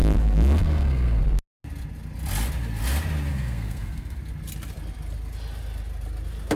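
1966 Ford F350's engine revving up as the truck pulls away, heard from inside the cab, rising in pitch twice as it accelerates. The sound drops out for a split second about one and a half seconds in.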